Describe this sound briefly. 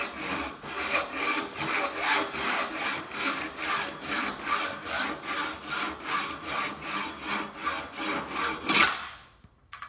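Hand hacksaw cutting through a metal spacer tube clamped in locking pliers, loud.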